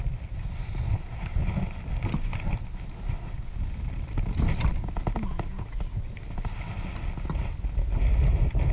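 Low, uneven rumble of wind and clothing rubbing against a chest-worn camera's microphone, with a few light knocks and scuffs.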